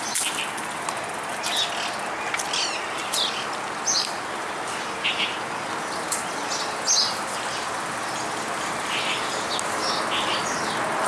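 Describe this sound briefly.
Many small birds chirping, with short high chirps coming thick and fast throughout, over a steady background noise.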